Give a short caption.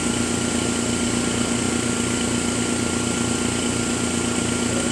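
Steady machine hum with fan noise from the running Karl Suss MJB3 mask aligner and its UV lamp power supply, with the mercury lamp lit.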